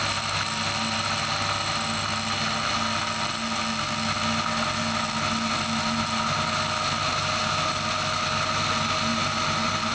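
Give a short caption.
Electric motor of a 1957 Necchi Supernova Automatica sewing machine running steadily, driving its bobbin winder with the needle bar disengaged, as a bobbin fills with thread.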